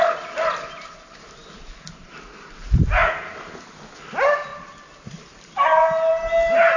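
Rabbit-hunting dogs baying on a rabbit's trail: several short bays, then longer drawn-out bays near the end.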